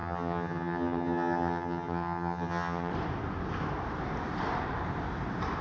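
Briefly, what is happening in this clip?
Ice hockey play on an indoor rink: skates scraping and carving the ice and sticks clacking, over a steady low hum.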